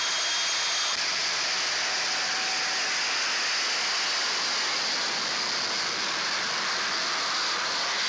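A semi truck's three jet engines run at full thrust with afterburners lit as it launches down a drag strip, making a loud, steady rush of jet noise. A thin high whine over it stops about half a second in.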